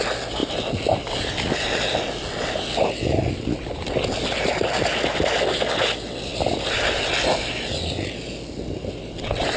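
A lawn sprinkler's water spraying with a hiss that drops out now and then, under irregular wet clicks and splashes as a bulldog snaps and laps at the jets.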